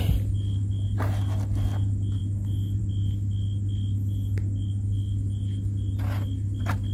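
A cricket chirping steadily, about three short high chirps a second, over a steady low hum, with a few soft knocks.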